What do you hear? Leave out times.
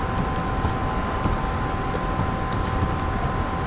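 Computer keyboard typing.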